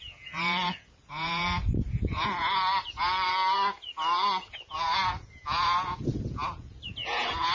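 A young antelope fawn bleating over and over, about nine short, wavering distress calls while a leopard has it in its jaws. There is a brief low thump about two seconds in.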